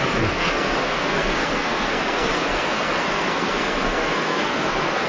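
Abisko River rushing: a steady wash of flowing water.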